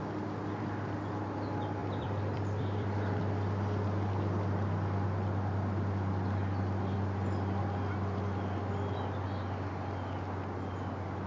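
Outdoor field ambience: a steady low drone with a few faint, short, high bird chirps scattered through it.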